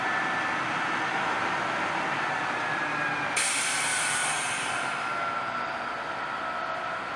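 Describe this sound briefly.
A 1986 Kenworth C500's Cummins NTC 300 diesel running steadily while its PTO-driven hydraulic hoist lowers a roll-off container onto the bed, with a whine that slowly wavers up and down in pitch.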